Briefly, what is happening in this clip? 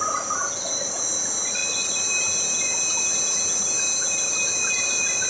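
Steady, high-pitched whine from a running plastic pipe extrusion line, several thin tones held over a low machine noise.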